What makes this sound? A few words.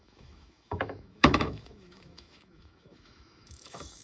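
fishing reel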